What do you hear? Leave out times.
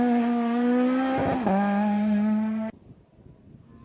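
Rally cars driven flat out on a tarmac special stage, one after another, engines revving hard, the pitch climbing and dropping sharply with each gear change. One of the passing cars is a Peugeot 207 rally car.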